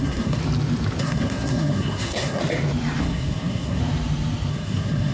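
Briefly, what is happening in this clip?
Shallow frying in a pan of oil on a stovetop, with a faint sizzle, scattered clinks of a metal ladle against the pans, and a steady low hum underneath.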